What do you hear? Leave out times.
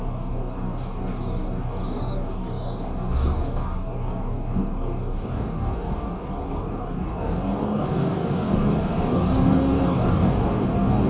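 Güleryüz Cobra GD 272 city bus engine idling steadily.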